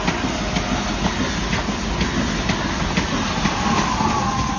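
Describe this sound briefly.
Renfe Class 130 (Talgo 250) trainset running through the station at speed.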